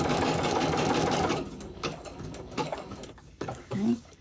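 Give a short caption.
Singer electric sewing machine stitching a zigzag seam through paper.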